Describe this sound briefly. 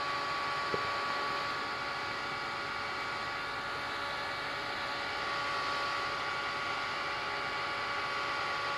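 3D-printed centrifugal compressor driven by a 120 mm PC case fan, running steadily: a constant rush of air with a steady whine of several tones.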